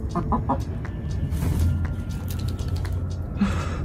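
Hens pecking, a run of light irregular taps, with a few short clucks in the first second.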